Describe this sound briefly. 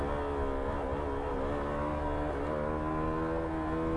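Hero XPulse 200 4V's single-cylinder engine held at fairly steady revs, its pitch wavering slightly up and down.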